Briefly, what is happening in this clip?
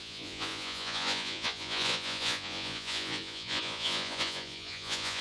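Sheet of baking paper rustling and crinkling as it is unrolled, laid out and folded by hand, in irregular crackles.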